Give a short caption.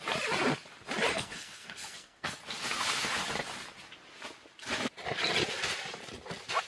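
Nylon tent fabric rustling and crinkling with sharp clicks and knocks as a pop-up hub hot tent is pushed out and handled from inside.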